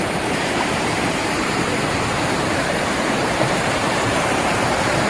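Small mountain river rushing over rocks: a steady rush of flowing water.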